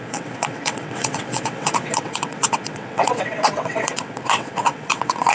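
Scissors snipping into a thin plastic soda bottle: a quick, irregular series of sharp clicks, several a second, the loudest about four seconds in and again near the end.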